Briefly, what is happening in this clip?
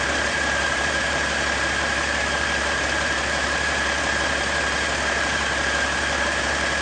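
Caterpillar C12 inline-six diesel engine running steadily at an even speed, with a steady high whine on top.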